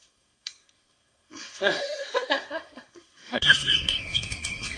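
A person giggling for about two seconds. Then, from about three and a half seconds in, a steady low hum and a thin, high held tone lasting over a second.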